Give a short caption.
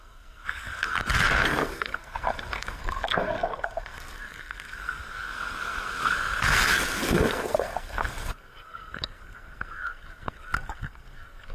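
Sea waves breaking at the water's edge right over the camera.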